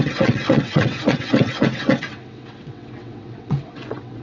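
Wooden spoon stirring a foamy liquid soap mixture in a plastic basin, knocking against the basin in a steady rhythm of about three strokes a second. The stirring stops about two seconds in, followed by a couple of single knocks.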